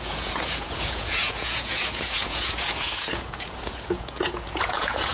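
Carbon fishing pole being shipped back hand over hand, its sections sliding and rasping over the pole rests in a run of scraping strokes. A few sharp knocks follow near the end.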